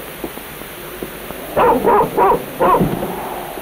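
A woman sobbing: four short sobs in quick succession about two seconds in, over a faint steady hiss.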